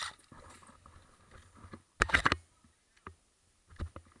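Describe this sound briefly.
Close clatter and sharp knocks from an airsoft rifle and kit, coming in short rapid runs with single knocks between.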